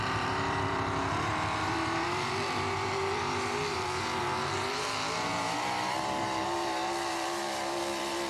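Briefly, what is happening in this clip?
Four-wheel-drive sportsman-class pulling truck's engine revving hard under load as it drags a weight-transfer sled.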